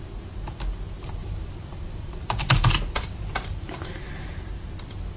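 Computer keyboard typing: scattered single keystrokes with a short quick run of keys about two and a half seconds in.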